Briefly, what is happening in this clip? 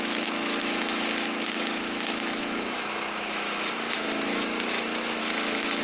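Wire-feed welder arc welding steel, a steady sputtering crackle with a low hum beneath.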